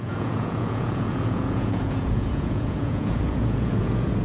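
Road traffic at a bus terminal: a bus engine running and a motorcycle passing close by, with a low engine rumble that grows heavier about two seconds in.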